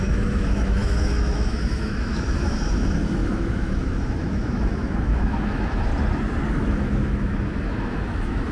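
Steady low rumble of city street traffic, with no single distinct event standing out.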